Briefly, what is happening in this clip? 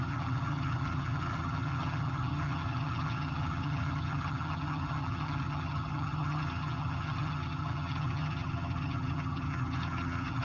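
Car engine and tyre noise heard from inside the cabin while cruising on a highway: a steady, unchanging low drone.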